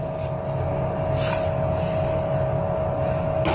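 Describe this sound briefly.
A few light clicks and knocks from plastic spice and flour containers handled and tipped over a bowl, over a steady background hum.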